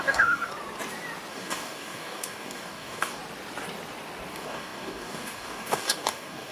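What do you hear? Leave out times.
Sharp plastic clicks and taps scattered through, from handheld ball launcher-and-catcher toys as a ball is flung and caught.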